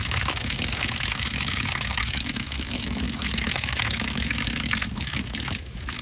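Garden hose spraying a stream of water: a steady hiss and spatter, with a low rumble underneath.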